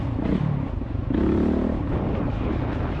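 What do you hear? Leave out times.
Off-road motorcycle engine heard from a helmet-mounted camera, revving up and down continuously as the rider works the throttle over rough trail.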